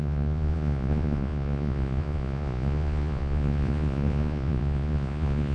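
Wind buffeting the microphone of a camera riding on a moving motorbike: a loud, steady rush heaviest in the low end, with a faint steady engine hum underneath.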